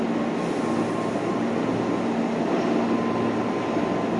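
Osaka Metro Sakaisuji Line subway train moving along the underground platform: steady running noise of wheels on rail, with faint humming tones from the train's motors.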